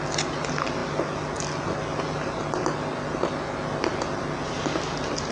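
A child eating cream pastry with a spoon: soft chewing and mouth smacks with a few small sharp clicks, the strongest pair a little under two and a half seconds in, over a steady low hum.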